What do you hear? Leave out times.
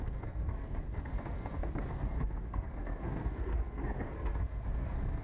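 Loud wind rush on the microphone over the rumble and clatter of a wooden roller coaster train running at speed on its track, heard from a riding car. The noise is steady.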